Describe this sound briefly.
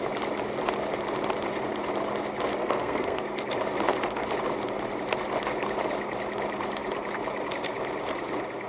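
Car interior noise while driving on a snow-covered road: the engine and tyres run steadily with a fast, constant rattle and frequent sharp clicks over a low hum.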